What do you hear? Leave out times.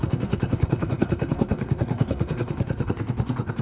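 Small boat engine running just after being started.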